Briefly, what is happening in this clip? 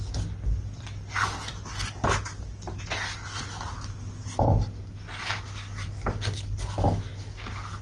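Paper pages of a hardcover book being turned by hand: faint, irregular swishes and rustles, with a few soft thumps as pages settle or the hands touch the book.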